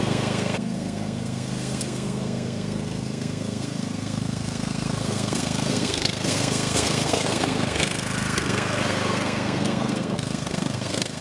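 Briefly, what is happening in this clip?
Riding lawn mower engine running steadily, with a dense rattling clatter over a low hum.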